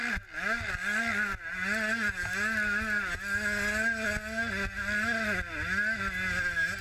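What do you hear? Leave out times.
125cc two-stroke motocross bike engine, heard from the rider's helmet camera, revving up and dropping back again and again as the throttle is worked through the ruts and corners, with wind rumble on the microphone.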